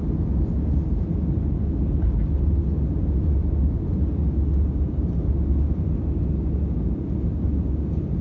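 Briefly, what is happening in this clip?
Jet airliner cabin noise during takeoff and initial climb.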